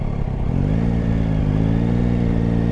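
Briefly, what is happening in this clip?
Yamaha Tracer 9 GT's three-cylinder engine accelerating.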